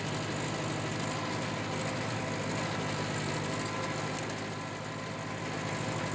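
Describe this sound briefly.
Ursus C-360's three-cylinder diesel engine running steadily under load while pulling a plough through the field, heard from the driver's seat.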